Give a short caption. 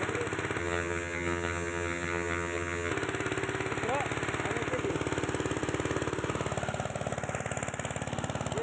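Single-cylinder 8.5 hp diesel engine running steadily, driving a multi-purpose chopper-grinder while material is fed into its hopper and ground.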